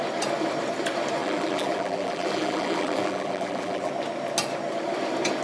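Eating sounds: a handful of short, sharp clicks and smacks from a fork on a plate and from chewing, over a steady low hum.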